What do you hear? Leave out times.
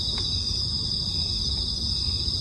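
Crickets chirping in a steady evening chorus, a continuous high trill.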